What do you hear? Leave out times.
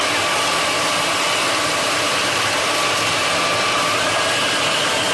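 Steady running noise of an O-Bahn guided bus heard from inside the cabin: engine and tyres on the concrete guideway, with a faint high whine over the rush.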